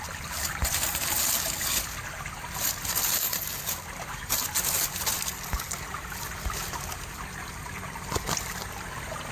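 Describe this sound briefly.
A small stream trickling steadily.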